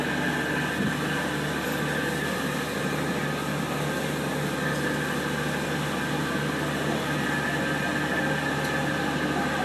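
Steady hum of a ship's onboard machinery, with several steady tones over it and a light knock about half a second in.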